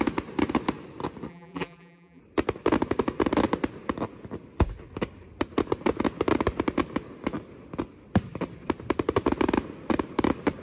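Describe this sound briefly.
Aerial fireworks display.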